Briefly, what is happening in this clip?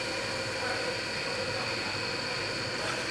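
Garlic and ginger stir-frying in a steel wok: a sizzle with a metal spatula scraping and stirring, over a steady hum.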